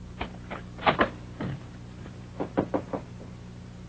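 Knocking on a door: several raps, a short pause, then a quick run of four raps.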